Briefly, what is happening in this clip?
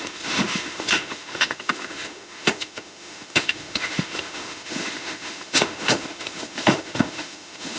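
Irregular clicks and knocks of a Folbot Citibot folding kayak's metal frame tubes and cross-ribs being handled and fitted together by hand, with rustling of the fabric hull skin.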